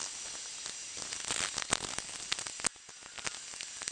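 Light metallic clicks and rattles from cable lugs and the polarity switch's contact plate being unbolted and lifted out of an old Airco transformer welder's cabinet, over a faint steady hiss.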